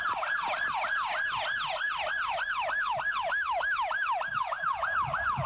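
Police car siren in fast yelp mode, its pitch rising and falling about four times a second.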